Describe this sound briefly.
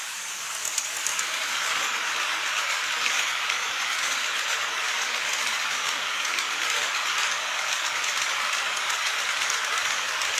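N-gauge Greenmax Tobu 50050 series model train running on plastic track: a steady whirr of its motor and wheels with many small rapid clicks from the wheels over the rail joints.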